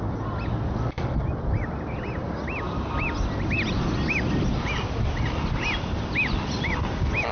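Goslings of domestic geese peeping: a run of short, high calls, each rising and falling in pitch, about two a second, starting about one and a half seconds in.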